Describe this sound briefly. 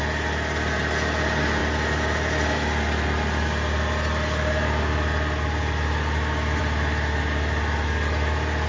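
Antonio Carraro TC5800F compact tractor running steadily while it powers an offset flail mower through cut grass, heard from inside the cab. Its engine drone is low and even and does not change throughout.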